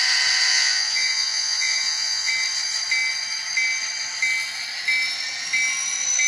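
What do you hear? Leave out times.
N scale model train running on the track, its small locomotive motor giving a steady high-pitched whine.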